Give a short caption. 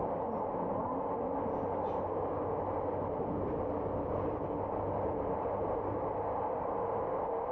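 Running noise inside a JR Hokkaido 731 series electric train car with early Hitachi IGBT drive, moving along at speed: a steady, loud rumble of wheels on rail.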